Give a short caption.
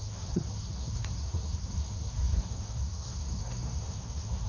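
A driver striking a golf ball off the tee.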